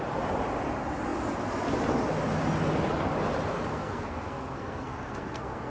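Road traffic on a bridge: a steady wash of car engines and tyres with a low engine hum, swelling a little between about two and three and a half seconds in.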